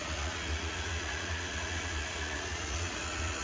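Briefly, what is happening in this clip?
AC Horn Bauer 322 dry nut roaster running with its gas burner lit: a steady, deep rumble of the burner and its air/mix blower.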